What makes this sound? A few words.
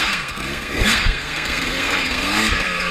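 motorcycle engine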